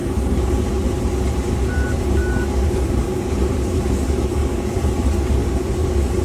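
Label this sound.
machine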